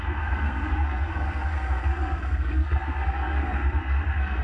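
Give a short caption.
Onboard sound from a battery-electric Power Racing Series kart on the move: wind buffeting the microphone over a steady motor and drivetrain whine.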